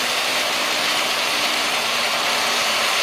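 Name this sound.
winch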